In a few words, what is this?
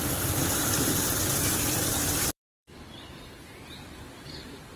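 ambience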